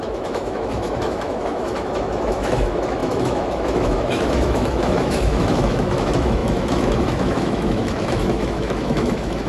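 LGB G-scale model electric locomotive and passenger cars rolling along the track: a steady rumble of wheels on rail with faint clicks. It grows louder as the train comes closest, a little past halfway, then eases off slightly.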